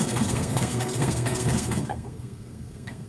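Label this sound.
sewing machine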